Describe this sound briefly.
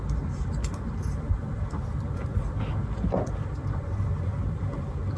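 Knitting needles clicking softly and yarn rubbing during hand knitting.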